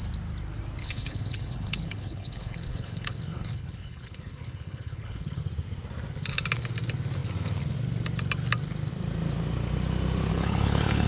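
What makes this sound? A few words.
insects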